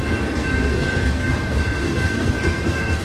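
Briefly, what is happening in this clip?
Freight train's boxcars rolling past at close range.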